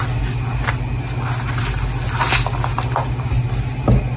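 Unboxing handling noise: hands shifting paper cards and a watch's cardboard presentation box, then lifting out a steel-bracelet wristwatch, giving faint rustles and light clicks over a steady low hum. There is a sharper click about three seconds in and a short knock about a second later.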